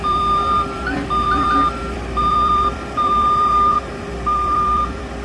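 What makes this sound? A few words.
backup alarm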